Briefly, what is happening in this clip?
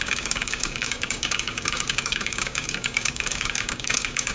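Rapid typing on a mechanical keyboard.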